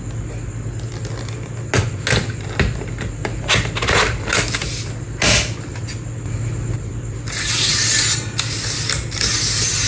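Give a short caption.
Yellow Brother toner cartridge being pushed into its DR-240CL drum unit.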